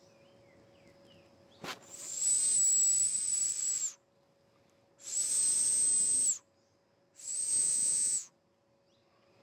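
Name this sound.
hissing whistle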